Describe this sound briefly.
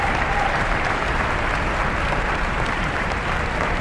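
Audience and orchestra applauding, a steady continuous clapping in a concert hall.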